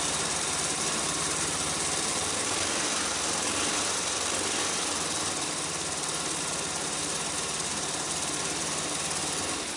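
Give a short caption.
Go-kart's built 'Chonda' racing engine, a single-cylinder four-stroke Honda-clone, running steadily through its stock muffler.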